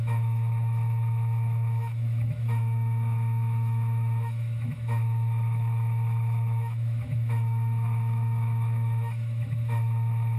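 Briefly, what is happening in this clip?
Tormach 1100M CNC mill cutting a part: a steady loud spindle hum.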